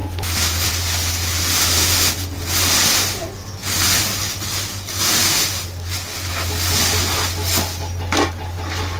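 A thin plastic bag rustling and crinkling in bouts as flatbread is handled in and out of it, with one sharp click about three-quarters of the way through.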